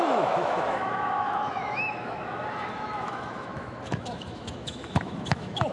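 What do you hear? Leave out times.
Tennis rallies: a series of sharp ball strikes off rackets and bounces on the court over a steady crowd murmur.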